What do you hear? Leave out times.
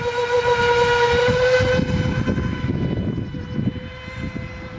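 FT012 RC speedboat's brushless electric motor whining at speed.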